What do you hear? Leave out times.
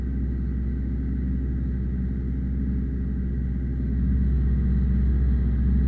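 Ursus C-355 tractor's four-cylinder diesel engine running hard under load while pulling a two-furrow plough through heavy ground, heard from inside the cab.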